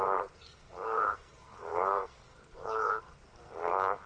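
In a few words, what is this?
frog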